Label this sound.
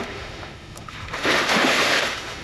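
water splash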